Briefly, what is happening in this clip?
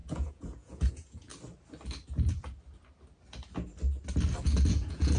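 Fuel pump and sending unit assembly being eased into a fuel tank's opening.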